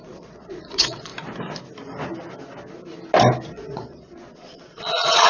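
Toothbrush scrubbing faintly at teeth, with a sharp knock a little over three seconds in. Near the end a steady rush of running tap water starts, for rinsing.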